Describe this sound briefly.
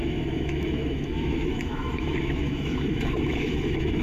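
Muffled rushing and bubbling of water around a swimmer, heard from below the surface, mostly low in pitch.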